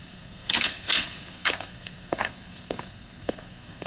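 Footsteps of a woman walking, about six steps roughly half a second apart, the first two loudest.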